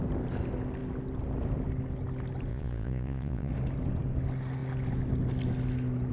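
A steady motor drone holding one constant pitch with its overtones, under a low rumble of wind on the microphone.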